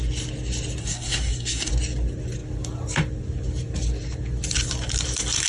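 Pokémon card booster pack's foil wrapper being torn open and crinkled: a dense crackling that starts about four and a half seconds in, after a few light taps.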